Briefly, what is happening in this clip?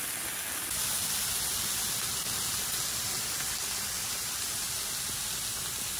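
Pork belly slices sizzling on a hot griddle pan, a steady dense hiss.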